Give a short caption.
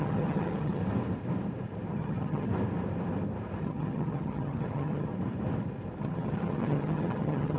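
Strong wind buffeting a truck, heard from inside the cab: a steady low rumble that swells and eases slowly.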